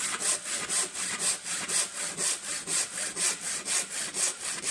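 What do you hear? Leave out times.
Hand saw cutting down through a wooden board, steady back-and-forth rasping in a quick, even rhythm of short strokes.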